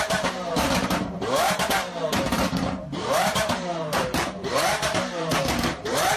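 Lamborghini Aventador V12 engines revved over and over in short blips, about one rising rev a second, with exhaust pops and crackles between the revs.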